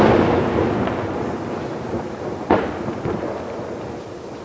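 An aerial firework shell bursts with one loud boom whose echo fades slowly over several seconds, and a second, shorter sharp bang comes just under three seconds in.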